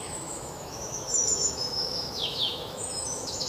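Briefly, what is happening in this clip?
Small birds chirping, with several rapid, evenly pulsed high trills over faint steady background noise.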